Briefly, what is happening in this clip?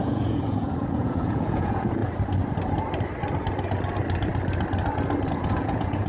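Several motorcycle engines running at idle together, a steady low hum.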